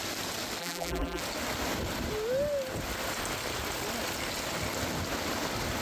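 Heavy rain falling steadily as a dense, even hiss. A short rising-and-falling vocal sound comes about two seconds in.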